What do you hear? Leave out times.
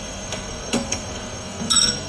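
Grinding wheel of a tool grinder contacting a carbide end mill's corner while grinding a radius.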